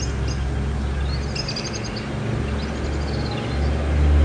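Outdoor background: a few faint bird chirps over a steady low rumble that grows louder near the end.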